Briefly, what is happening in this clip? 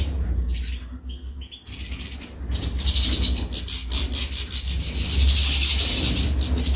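European goldfinches singing.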